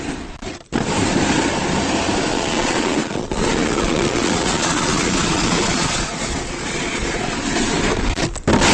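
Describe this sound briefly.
Skis scraping over hard, icy snow on a fast descent, mixed with wind buffeting the microphone.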